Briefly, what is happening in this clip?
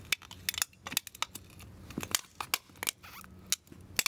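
Combat boots stomping and grinding an old wall sconce on concrete, its ceramic and metal parts cracking and snapping in many sharp, irregular crunches as it breaks apart.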